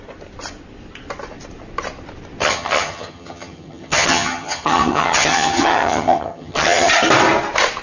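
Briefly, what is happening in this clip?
Hard plastic toy guns clattering and knocking together as they are handled.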